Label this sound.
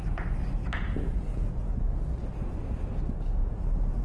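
chalk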